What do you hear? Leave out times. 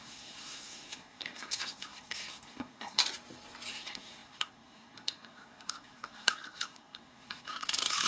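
Patterned paper strips and card stock being handled and pressed down by hand: scattered light taps and rustles.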